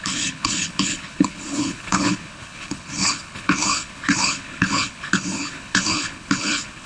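Carving knife being stropped on a strop charged with white polishing compound. The faint scraping strokes each carry a sharp little click, about two a second: the blade's alternating passes, one side then the other.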